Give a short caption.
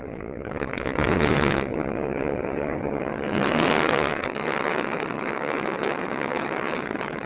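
Wind rushing over the camera's microphone in flight under a paraglider: a continuous rush of air that swells in several stronger gusts.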